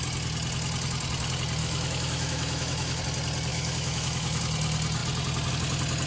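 Ariel Square Four's 1000cc four-cylinder engine idling steadily.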